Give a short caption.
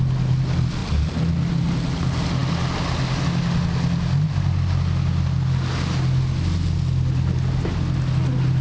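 Sportfishing boat's inboard engines running steadily under way, their low note shifting in pitch a few times, with water rushing and churning in the wake.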